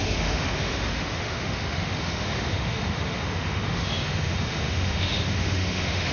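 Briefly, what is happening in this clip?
Cars and motorbikes driving through a flooded road: a steady rushing of tyres through water with engine rumble, swelling as vehicles pass.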